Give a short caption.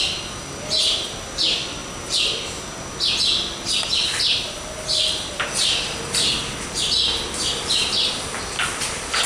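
A bird chirping over and over.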